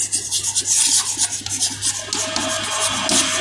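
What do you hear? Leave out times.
Chalk writing on a blackboard: quick scratchy strokes as a name is written out.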